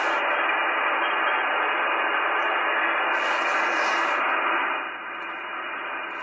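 Trio TS-520S SSB transceiver's speaker putting out steady 80-metre band static and hiss, with no signal on frequency. The noise drops in level for about two seconds past the middle, then comes back up near the end.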